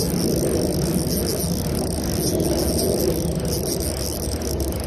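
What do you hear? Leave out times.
Small spinning reel cranked steadily as a hooked trout is reeled in: a soft, even ticking over a low steady rumble.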